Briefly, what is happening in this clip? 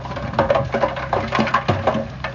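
Heavy diesel earthmoving machinery running steadily.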